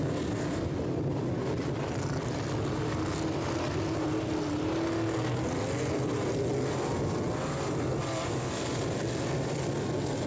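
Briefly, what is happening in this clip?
Mega mud truck's engine running loud and revving hard under load in deep mud, its pitch climbing and dropping as it powers through, with the tyres churning mud.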